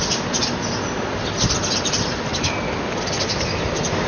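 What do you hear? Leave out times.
Small birds chirping in the background: many short, high chirps come and go throughout, with soft low bumps now and then.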